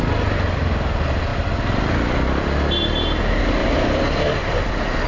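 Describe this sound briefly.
Motorcycle engine running at low speed in town traffic, heard from the rider's seat as a steady low rumble with road and wind noise.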